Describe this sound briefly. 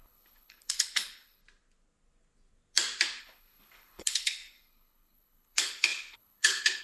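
Torque wrench clicking as the ARP bolts of a Ford Voodoo V8's front engine cover are tightened to 24 foot-pounds: a series of sharp clicks in uneven groups, about twenty in all.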